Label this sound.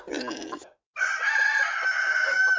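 chicken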